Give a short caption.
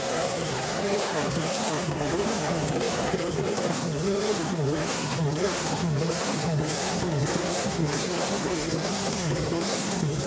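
Ducati Desmosedici MotoGP V4 racing engine running loud, its throttle blipped over and over so the revs sweep up and fall back.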